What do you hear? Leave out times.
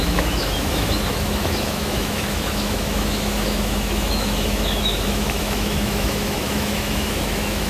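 Electric canal boat under way.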